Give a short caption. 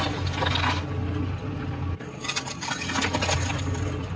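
A car tyre rolling slowly over objects on asphalt and crushing them.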